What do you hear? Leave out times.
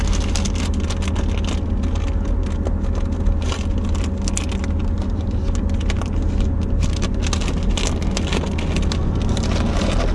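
Small packets and items in a clear plastic storage box rustling and clicking as they are handled and sorted, in scattered bursts, over a steady low hum.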